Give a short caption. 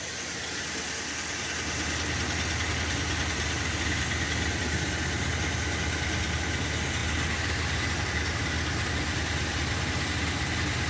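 Brand-new engine of a Ford pickup idling, with a steady high whine over the low hum that the owner wonders is just the engine fan; it hardly changes with engine speed.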